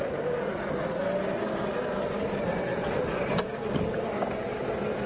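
Electric motors and gear drives of 1/10-scale RC crawler trucks whining as they creep over a root-strewn trail, the pitch wavering up and down with the throttle. There is a single sharp click about three and a half seconds in.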